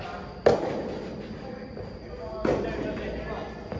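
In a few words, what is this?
tennis racket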